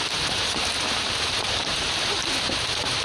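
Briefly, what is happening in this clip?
Rain falling steadily on wet stone and leaves, a constant hiss dotted with many separate drops ticking down.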